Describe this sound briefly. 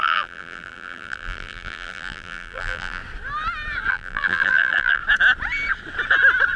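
A child and an adult giggling on a sled sliding down a snowy hill.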